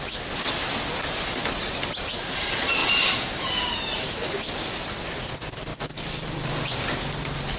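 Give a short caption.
Caged jilguero songbird singing.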